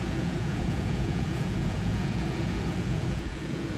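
Steady low rumbling kitchen background noise with a faint hiss and no distinct events.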